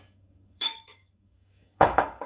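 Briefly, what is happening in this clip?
A metal cooking spoon clinks sharply against ceramic dishes as roasted vegetables are spooned onto a plate.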